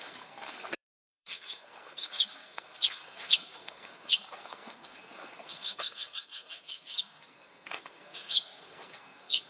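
High-pitched animal chirps, each a quick downward sweep: single calls spaced a second or so apart, and a fast run of about ten in the middle. The sound drops out completely for half a second about a second in.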